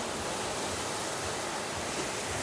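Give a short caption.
Ocean surf breaking and washing up a sandy beach.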